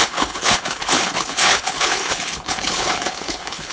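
Brown paper mailer envelope crinkling and rustling as it is handled and pulled open, with irregular crackles, the sharpest about half a second and one and a half seconds in.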